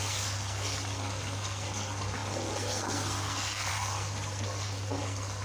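Wooden spatula stirring yogurt into a simmering chicken curry in a nonstick frying pan: a wet sizzle with swishes as the spatula moves, over a low steady hum.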